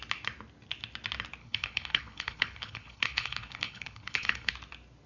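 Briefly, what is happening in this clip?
Steady fast typing on a Bakeneko65 custom mechanical keyboard with lubed KTT Rose linear switches, MT3 keycaps and lubed Cherry stabilisers, on an FR4 half plate in a gummy O-ring mount, on a 3 mm deskmat.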